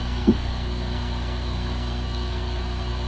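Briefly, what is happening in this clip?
Hard drive with corrupted firmware spinning with a steady hum.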